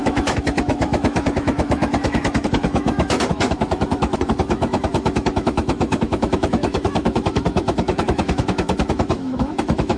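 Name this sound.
car exhaust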